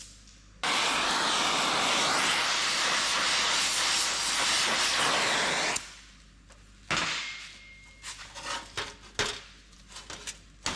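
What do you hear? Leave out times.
Hammer and dolly striking the sheet steel of a rusty car door panel to work out oil-canning.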